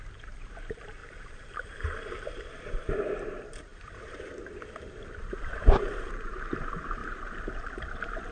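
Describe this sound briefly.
Muffled water noise picked up by a camera in an underwater housing, water rushing and sloshing around it, with scattered small clicks.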